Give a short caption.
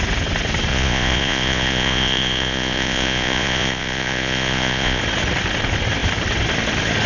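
Rescue helicopter running steadily: a dense rotor rumble with steady high-pitched whines above it.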